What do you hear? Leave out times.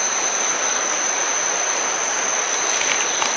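Forest insects droning: one steady, unbroken high-pitched whine over a soft even hiss, with a few faint ticks.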